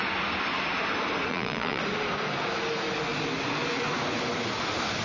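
Twin-engine jet airliner's engines running during its landing rollout on a wet runway: a loud, steady rushing noise, with a faint humming tone for a second or two in the middle.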